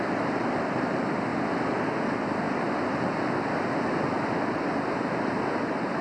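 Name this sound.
rushing water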